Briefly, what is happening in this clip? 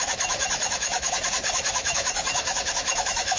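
Hacksaw cutting through a steel 12-gauge Mossberg 500 shotgun barrel: a fast, steady back-and-forth rasp with a high metallic ring.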